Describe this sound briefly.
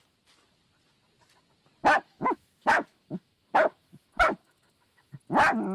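Dachshunds barking excitedly at a mole's burrow as they hunt it: short, sharp yaps in irregular bursts, some in quick runs of three or four.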